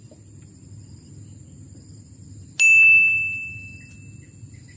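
A single bright bell-like ding, struck once and ringing out on one clear note that fades over about a second and a half.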